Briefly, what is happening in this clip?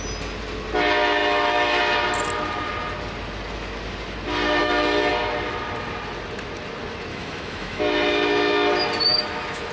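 Locomotive horn of the CSX F40 passenger units sounding six chord-like blasts; the fourth is short.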